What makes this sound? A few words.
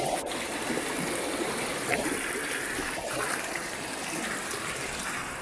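flowing water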